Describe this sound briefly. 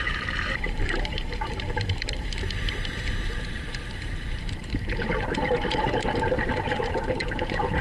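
Underwater ambience picked up through a sealed action-camera housing: a steady muffled watery hiss with faint crackling.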